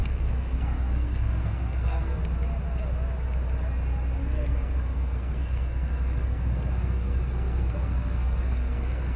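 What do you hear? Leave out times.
Outdoor background sound: a steady low rumble with faint voices of people talking in the distance.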